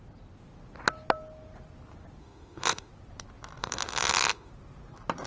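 Fingers handling a small object on a concrete surface: two sharp clicks about a second in, the second with a brief ring, then short bursts of scraping and rubbing.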